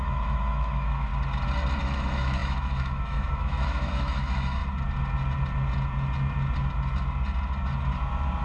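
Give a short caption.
Koehring 440 dragline's engine running steadily and loudly while the machine works the drag and hoist lines, a constant drone with no break.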